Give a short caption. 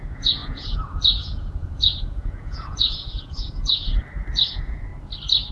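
Small birds chirping.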